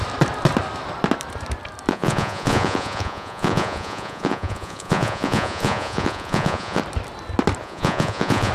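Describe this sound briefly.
Aerial fireworks bursting in rapid, continuous volleys of sharp bangs.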